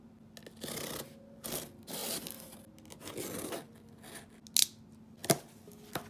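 Utility knife slicing through packing tape along a cardboard box's seam in several short scraping strokes, then the cardboard flaps pulled open with two sharp cracks about five seconds in.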